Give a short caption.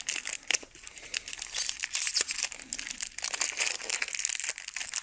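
Plastic booster-pack wrapper crinkling and tearing as it is pulled open by hand. A few light crackles come first.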